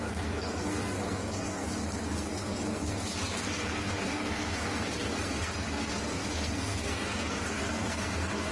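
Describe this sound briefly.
Marinated chicken pieces shallow-frying in hot oil in a pan.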